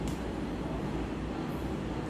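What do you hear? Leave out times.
Steady low hum and rumble of room noise.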